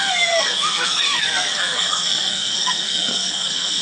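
A pack of golden jackals howling: many overlapping falling, wavering wails that trail off about two seconds in. Steady insect calls continue underneath, with a pulsing higher chirp.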